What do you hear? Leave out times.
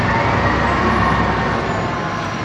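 XCMG wheel loader's diesel engine running under load, with a whine that slowly rises and falls in pitch as the machine works.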